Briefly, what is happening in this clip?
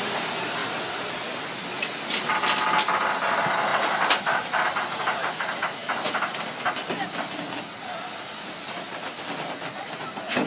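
Steam locomotives hissing. A standing engine gives off a moderate hiss, broken by scattered clicks and a few sharp knocks.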